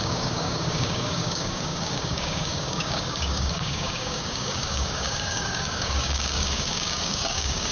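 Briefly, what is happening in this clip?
Beef sizzling on a charcoal grill grate, a faint steady hiss, with a few soft low bumps.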